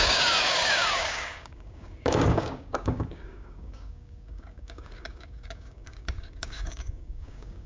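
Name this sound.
impact wrench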